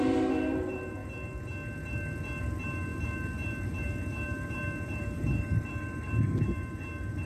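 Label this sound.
train horn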